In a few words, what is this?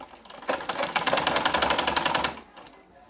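sewing machine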